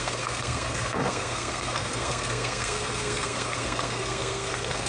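Chicken frying in a pan on the stove, a steady sizzling hiss over a low steady hum, with one short louder sound about a second in.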